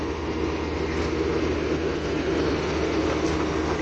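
Tracked excavator's diesel engine running steadily.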